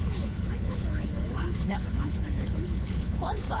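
Ceres bus engine running, a steady low rumble heard from inside the passenger cabin.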